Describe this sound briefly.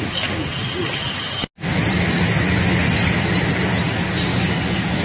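Outdoor ambience with a steady hiss of insects and faint chirps.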